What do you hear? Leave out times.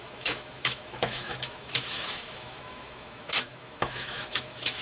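A tape measure with a pencil fixed to it being slid and turned along the edge of a board, giving irregular clicks and short scraping rubs.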